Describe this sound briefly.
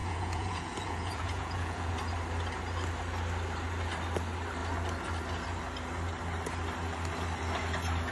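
Bulldozer's diesel engine running steadily, with a constant rattle of metal clicks from the working machine.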